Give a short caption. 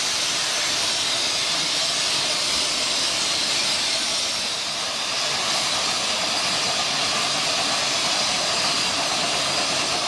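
15-inch gauge miniature steam locomotives: a steady loud hiss of steam blowing from a standing locomotive's cylinder drain cocks.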